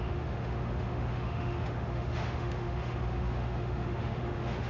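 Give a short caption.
Steady low drone of heavy diesel demolition machinery running, with a few faint clicks and knocks over it.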